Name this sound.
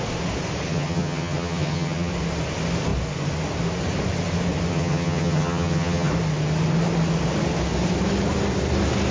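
jet boat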